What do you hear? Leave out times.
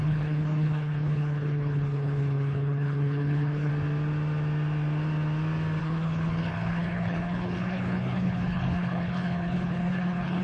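Snowmobile engine running steadily under way.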